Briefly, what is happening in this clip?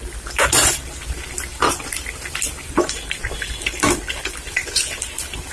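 A slotted steel spatula clinking and knocking against a stainless-steel kadai as egg bajjis frying in hot oil are turned: several irregular metal clinks.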